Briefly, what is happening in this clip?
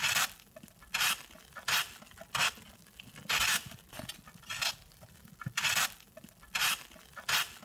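Snow shovel digging into snow.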